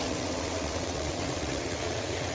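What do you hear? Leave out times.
Grain dryer and auger machinery running: a continuous, even machine hum with a low rumble and a steady drone.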